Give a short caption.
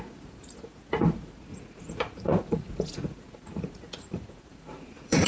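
Metal spoon scraping and clinking against the inside of a glass mason jar as ground chaga mushroom is stirred, in scattered irregular ticks.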